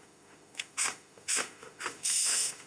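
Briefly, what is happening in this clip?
Close-miked eating: crisp food being bitten and chewed, a run of many short crunches.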